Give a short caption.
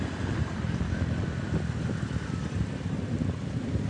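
Road traffic: a steady rumble of motorcycle and car engines and tyres on the road.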